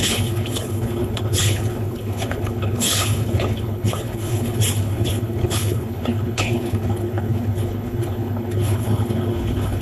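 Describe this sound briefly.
A spatula stirring chicken stock into a pot of sautéed vegetables and flour: liquid sloshing, with scattered clicks and scrapes of the spatula against the pot, over a steady low hum.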